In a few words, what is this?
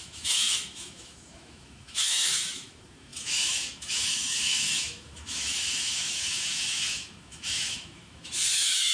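toy motor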